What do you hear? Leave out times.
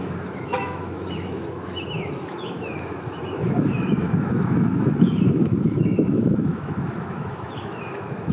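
A small bird calling over and over in short chirps that drop in pitch, over a low hum of traffic.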